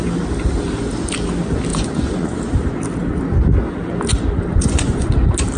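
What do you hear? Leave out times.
Close-miked chewing of mouthfuls of rice and mutton curry, with wet mouth clicks and small smacks.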